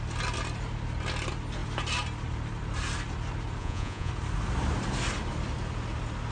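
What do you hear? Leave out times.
Heavy army trucks' diesel engines running in a steady low rumble as a convoy drives slowly past, with scattered clicks and knocks.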